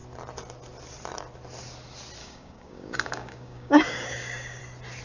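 French bulldog giving one sudden short vocal sound about three and a half seconds in, dropping quickly in pitch, followed by about a second of noisy breath, over a low steady hum.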